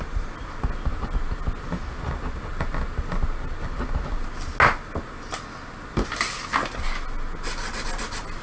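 A paper sheet being handled at close range: soft rubbing and scratching, with one sharp click about four and a half seconds in and a few weaker clicks after it. Near the end there is a denser scratchy rustle as the sheet is lifted and curled back.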